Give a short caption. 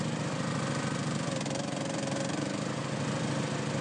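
Great Dane mower's engine running steadily at a constant speed.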